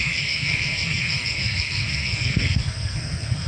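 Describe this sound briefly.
Insects calling in a tropical garden.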